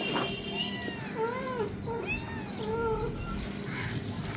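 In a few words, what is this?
kitten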